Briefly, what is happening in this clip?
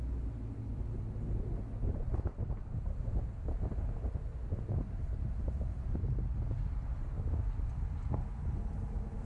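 Truck driving over a sandy track: a steady low rumble of engine and tyres with wind on the microphone and scattered knocks from bumps.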